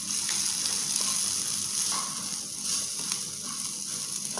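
Chopped onion, garlic and green chillies sizzling in oil in a non-stick frying pan, stirred with a spatula, with a few light taps of the spatula against the pan.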